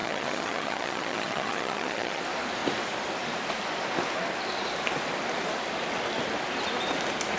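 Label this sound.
river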